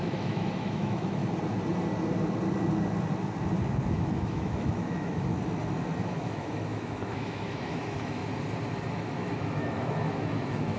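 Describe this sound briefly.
Jet engines of an Airbus A320neo airliner passing high overhead: a steady distant low rumble, with a faint thin whine at times.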